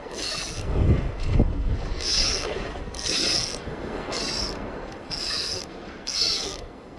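Fly line being stripped in through the rod guides: a hissing zip about once a second, eight times, with wind rumbling on the microphone, strongest about half a second in.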